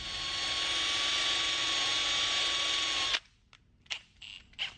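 Milwaukee cordless drill spinning a wire brush, cleaning paint off an aluminium fitting before welding. It spins up, runs steadily with a whine over a hiss for about three and a half seconds, then stops abruptly, followed by a few light knocks as the tool is handled.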